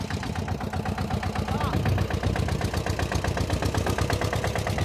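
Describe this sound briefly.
Pasquali 991 tractor's diesel engine running as the tractor drives around.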